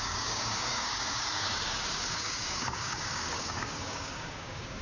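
Food sizzling in a hot pan, starting suddenly as it goes in and easing off about four and a half seconds in, over a steady low rumble.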